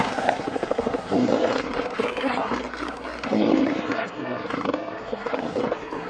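Southern elephant seal bulls giving threat calls at each other in a territorial fight: a rapid pulsing call about half a second in, then three loud pitched calls roughly two to three seconds apart, over a steady background rush.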